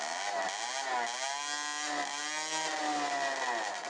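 Piaggio Zip moped engine revved through a new aftermarket sports exhaust, loud. The throttle is blipped twice, then opened up to a high rising pitch about two seconds in, held there, and let back down toward idle near the end.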